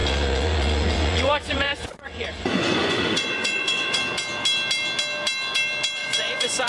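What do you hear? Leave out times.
A train at a railway station.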